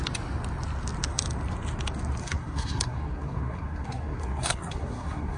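Steady low rumble of wind buffeting the microphone, with scattered small clicks and rustles and one sharper click about four and a half seconds in.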